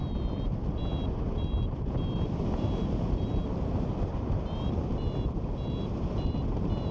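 Paraglider variometer beeping in short high tones, about two a second, pausing briefly about four seconds in; the beeps signal that the glider is climbing in lift. Heavy wind rush on the microphone under the beeps.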